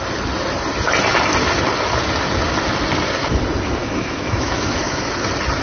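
Hot oil bubbling and sizzling faintly around gram-flour-battered dates deep-frying, growing a little louder about half a second in.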